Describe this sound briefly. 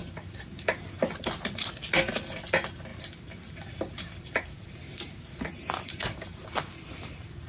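Steel saw chain clinking and rattling as it is handled and worked onto a chainsaw's guide bar, with scattered light metal clicks and taps of the bar against the saw body.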